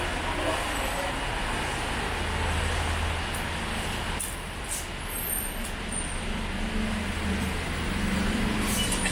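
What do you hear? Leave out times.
Street traffic.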